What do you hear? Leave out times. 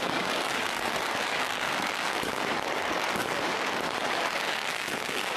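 Many fireworks and firecrackers going off at once: a dense, unbroken crackle of countless small sharp bangs and pops.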